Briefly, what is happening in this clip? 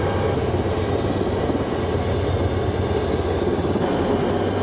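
Helicopter engine and rotor running steadily in flight, heard from inside the cabin as a continuous drone.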